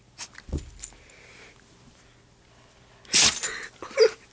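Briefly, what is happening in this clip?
A dog playing on a carpeted floor.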